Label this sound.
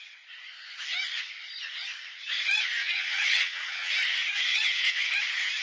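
cockatoo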